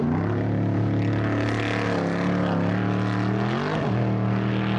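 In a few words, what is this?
race truck engine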